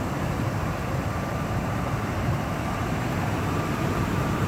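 Steady low rumble of background noise with a faint steady high whine.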